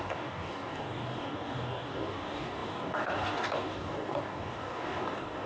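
A few light clicks and taps of kitchen utensils on steel dishes, around the middle, over a steady low hiss.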